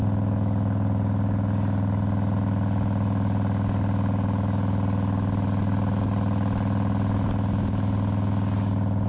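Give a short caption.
2001 Harley-Davidson Road King's Twin Cam 88 V-twin engine running at steady revs, its pitch holding level.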